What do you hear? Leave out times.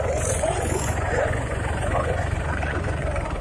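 John Deere 5310 diesel tractor engine running steadily with a turbocharger fault.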